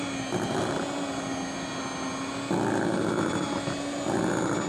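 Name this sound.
hand mixer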